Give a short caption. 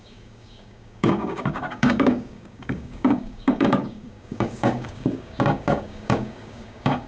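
Hand-scrubbing the inside of an air fryer's cooking chamber and around its metal heating coil with a soapy sponge: rubbing and scratching.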